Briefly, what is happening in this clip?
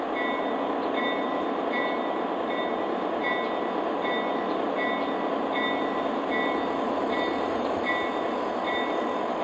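American Flyer S-gauge Missouri Pacific passenger train running on the layout track: the steady hum and rumble of the Alco PA-1's motor and the metal wheels of the coaches.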